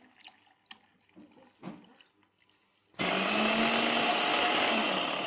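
Electric mixer grinder blending a liquid milk-and-khoa kulfi mixture. After a few faint clicks and knocks, the motor starts abruptly about three seconds in, runs at full speed with a steady hum for about two and a half seconds, and cuts off at the end.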